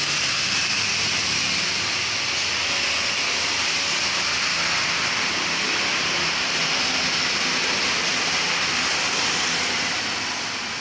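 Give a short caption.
Aquarium filter running: a steady watery hiss.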